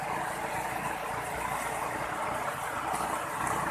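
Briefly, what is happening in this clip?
Steady heavy rain falling on the ground and water, an even hiss with no breaks.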